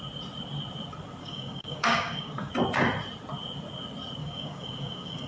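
Two light knocks about a second apart as a set chocolate is pressed out of a silicone mould and drops onto a plate, over a cricket's steady high chirring.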